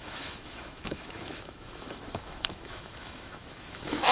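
Soft rustling of winter clothing and a few small clicks as an ice fisherman hand-lines a hooked fish up through the ice hole, with one short, loud rustle near the end.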